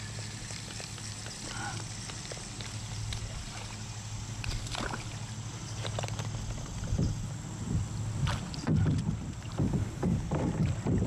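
A small hooked fish splashing at the surface while it is reeled in on a spinning rod from a kayak. About seven seconds in, a run of irregular knocks and splashes starts and grows louder, the loudest about nine seconds in, over a low steady hum.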